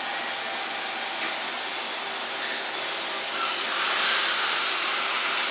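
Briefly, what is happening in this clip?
Spindle of a DMG Mori Seiki DMU 50 five-axis machining center running steadily at 3,800 RPM, a continuous machine whir with hiss.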